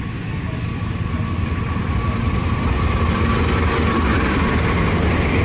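Diesel engine of a CC 206 diesel-electric locomotive running as the train approaches and draws alongside, a low rumble growing steadily louder.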